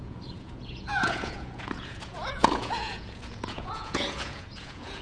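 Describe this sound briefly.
Tennis point on a clay court.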